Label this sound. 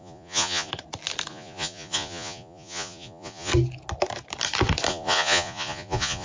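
plastic packaging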